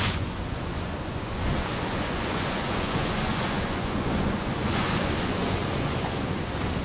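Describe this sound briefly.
Sea waves breaking and washing against shore rocks, with wind buffeting the microphone.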